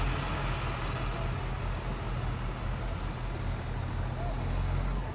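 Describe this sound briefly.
A heavy military cargo truck's diesel engine running low and steady as it rolls slowly past, with people talking in the background.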